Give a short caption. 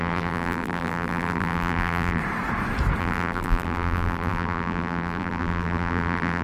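Wind buffeting the microphone, with passing road traffic swelling and fading a few times.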